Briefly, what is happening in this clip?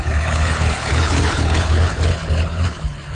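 Motorcycle engine running.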